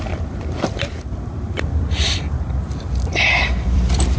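A wooden baton knocks on the spine of a carbon-steel Mora Bushcraft Black knife, driving the blade through a rock squirrel's skull: a light tap and then two sharp knocks between one and two seconds in. After them come a few short, soft rasps as the blade is worked through.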